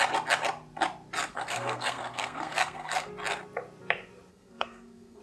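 Wooden spoon scraping and pressing cooked strawberry puree through a fine stainless-steel mesh sieve, a quick run of rasping strokes. Near the end come a few separate light taps.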